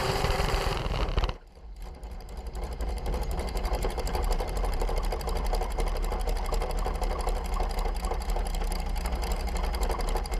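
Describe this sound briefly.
Dragster engine idling loudly and steadily.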